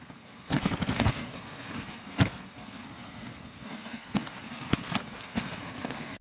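Rushing water in a canyon pool below a small waterfall, stirred by a swimmer, with several sharp knocks, the loudest about a second in and about two and a half seconds in. The sound cuts off suddenly near the end.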